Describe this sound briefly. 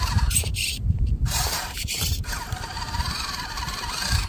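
Axial SCX24 micro crawler's small electric motor and gears whining, rising and falling in pitch, with its tyres scraping over rock. Wind rumbles on the microphone throughout, and the sound breaks off abruptly a few times.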